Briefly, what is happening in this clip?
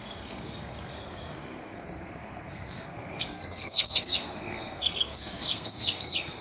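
Chestnut-capped blackbird (garibaldi) singing in three short bouts of quick high notes, with long pauses between, over steady outdoor background noise.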